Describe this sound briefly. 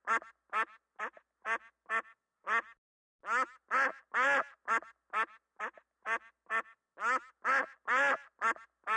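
Duck quacking.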